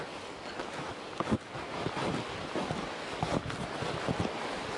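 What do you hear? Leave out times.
Steady rushing wind noise on the action camera's microphone, mixed with footsteps and the rustle of dry grass and brush while walking through undergrowth.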